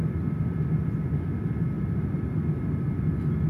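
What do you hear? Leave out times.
Steady cabin noise inside a Boeing 787-10 airliner: a constant low rumble of airflow and engines, with a few thin, steady high whines on top.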